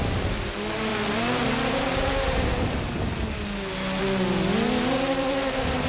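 3DR Solo quadcopter's electric motors and propellers whining over a low rumble. The pitch of the whine rises and falls twice as the motors change speed.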